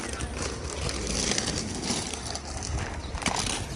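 Inline skates' plastic frames and wheels clacking and rolling on stone steps and paving: an irregular run of short knocks over a low rumble.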